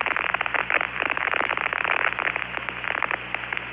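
Radio static on the air-to-ground communications loop between transmissions: dense, irregular crackling over a steady low hum.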